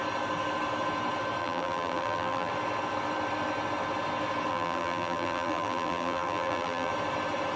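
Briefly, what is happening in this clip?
Harrison 140 lathe running at a steady speed, its geared headstock giving a constant whine with several fixed tones.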